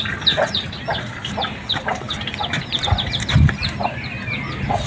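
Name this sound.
cow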